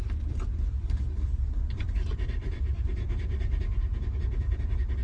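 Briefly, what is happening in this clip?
Mother dog panting steadily and rapidly with her mouth open as she nurses newborn puppies, over a steady low rumble.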